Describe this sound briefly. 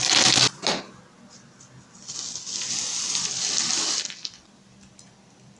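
Tiny cubes of grid-cut soap crackling and clicking as a utility knife blade scrapes them off a scored soap block, the loose cubes pattering onto the pile.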